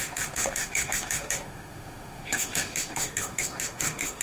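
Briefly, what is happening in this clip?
Eggs being beaten with a metal spoon in a ceramic bowl.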